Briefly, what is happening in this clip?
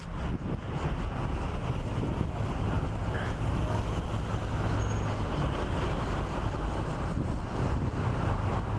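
Steady low engine rumble and road noise of an open-top double-decker tour bus, heard from its upper deck, mixed with passing city traffic.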